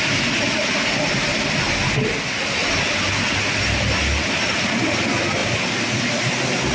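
Steady hiss of street traffic, with a low engine rumble passing about three to four seconds in and a single sharp knock a little under two seconds in.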